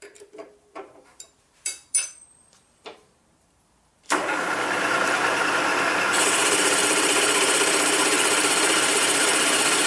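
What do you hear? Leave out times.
A few light metal clicks and taps.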